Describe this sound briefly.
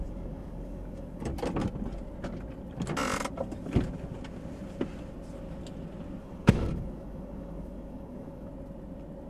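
Nissan Titan pickup's engine idling steadily, heard from inside the cab.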